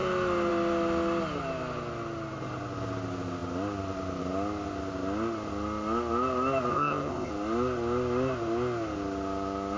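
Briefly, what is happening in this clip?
Snowmobile engine running under way.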